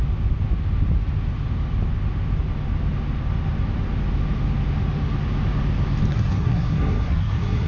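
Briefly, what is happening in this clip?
Diesel freight train approaching with a low rumble.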